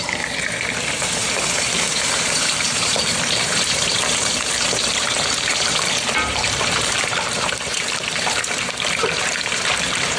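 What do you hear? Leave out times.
Fish frying in hot oil heated to about 375°F: a loud, steady sizzle full of fine crackles.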